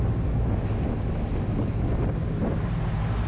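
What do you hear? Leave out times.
Outboard motors running steadily as the boat moves at speed, with wind buffeting the microphone and the rush of water from the wake.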